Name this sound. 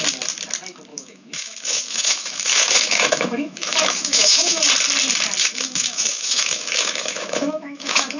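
foil wrapper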